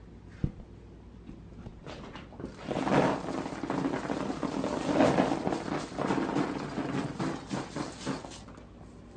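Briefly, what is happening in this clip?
Goat manure pellets and worms tipped out of a bowl onto paper in a compost bin.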